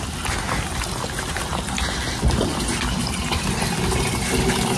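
Water running from a roadside spring fountain's spout, faint at first and growing louder toward the end, with one soft thump about halfway.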